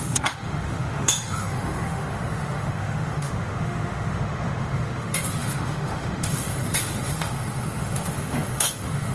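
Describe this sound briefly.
Scattered metallic clinks and taps of a spatula and plate against a steel teppanyaki griddle, about seven in all, over a steady low hum.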